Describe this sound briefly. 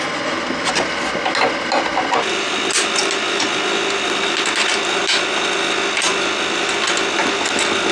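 Irregular sharp metallic clicks and clinks of a spanner and screwdriver working the screws and bolts that fasten steel angle brackets to a lathe's base.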